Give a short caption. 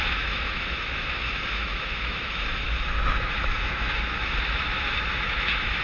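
Steady rush of airflow over the camera microphone in paraglider flight: an even hiss over a low rumble.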